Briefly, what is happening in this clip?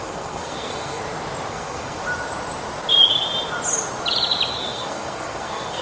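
Small songbirds calling and chirping.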